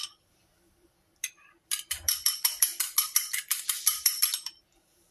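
Chopsticks beating two raw eggs in a ceramic bowl, clicking against the sides. A few clicks, a pause of about a second and a half, then a quick run of about six or seven clicks a second for nearly three seconds, and one last tap near the end.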